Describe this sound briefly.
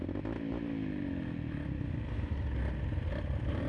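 Trail motorcycle engine running under throttle on a dirt track.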